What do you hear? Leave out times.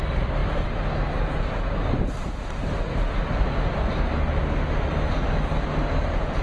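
A steady low rumble with an even hiss over it.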